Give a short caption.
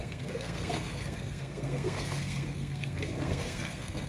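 Rice being washed by hand in a large metal tub of water.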